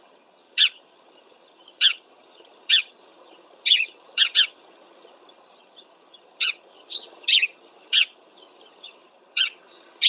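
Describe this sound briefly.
House sparrow chirping.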